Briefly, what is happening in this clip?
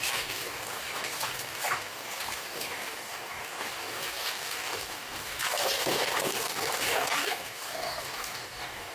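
Tap water running in a thin stream onto dishes in a basin as bowls are rinsed by hand, with occasional knocks of the bowls.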